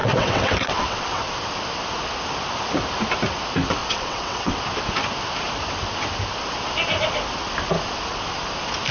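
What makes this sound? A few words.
animal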